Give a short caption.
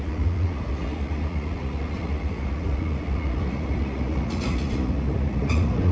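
Container freight train of Koki flatcars running past at speed: a steady heavy rumble of steel wheels on rail, with clatter from the wagons and some wheel squeal.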